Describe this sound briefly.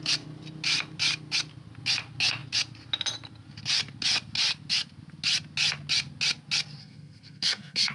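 A motorcycle disc brake pad being scraped with a hand abrasive tool.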